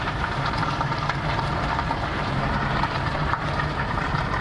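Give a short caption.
Car engine running at low revs with steady road noise, heard from inside the cabin as the car rolls slowly down a concrete parking-garage ramp.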